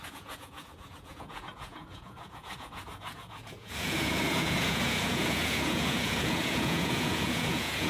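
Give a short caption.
A stiff detailing brush scrubbing the metal exhaust tips of a Jaguar XKR-S with quick rubbing strokes.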